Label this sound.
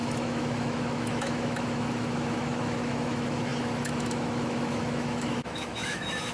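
machine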